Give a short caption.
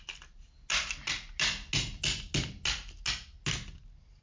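Hammer blows smashing a plastic RC car remote control. A few light taps.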